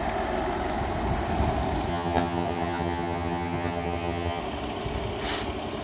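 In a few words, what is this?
car engine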